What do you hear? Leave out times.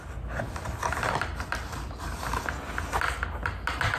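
Light, irregular clicks and rustles of lace lingerie being handled and fitted onto a mannequin torso.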